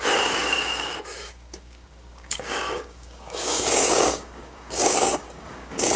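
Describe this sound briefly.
A person slurping and sucking in mouthfuls of saucy instant noodles, in a series of about eight noisy slurps.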